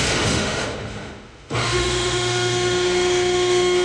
Soundscapes > Other
cardboard baler at work running on a small load, I wish I had of recorded it when I was full of stuff, but maybe next time